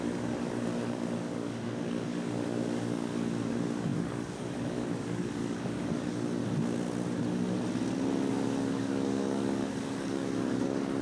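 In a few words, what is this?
microlight aircraft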